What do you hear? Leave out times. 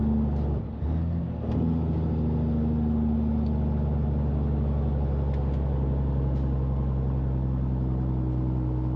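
A heavy semi-truck diesel engine pulls steadily under a heavy load.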